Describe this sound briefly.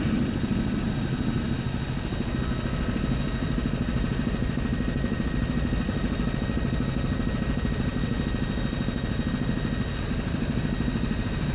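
Bell helicopter's engine and rotor running steadily in flight, heard from inside the cabin, with a thin high whine throughout.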